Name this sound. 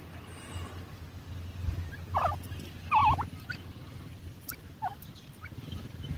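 francolin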